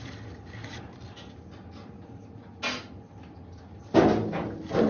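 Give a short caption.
Irregular knocks and clatters of hard objects being handled and set down.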